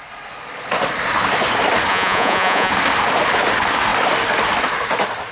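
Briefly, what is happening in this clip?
Class 220 Voyager diesel-electric multiple unit passing at speed. It builds as it approaches.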